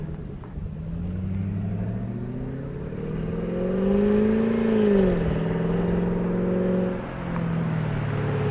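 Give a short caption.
Lexus LS430's 4.3-litre 3UZ-FE V8 accelerating hard through its aftermarket exhaust with electric cutout, its pitch climbing and dropping back at each upshift.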